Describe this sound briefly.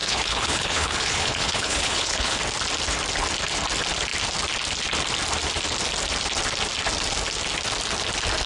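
Steady heavy rain, dense drops splashing onto a wet surface.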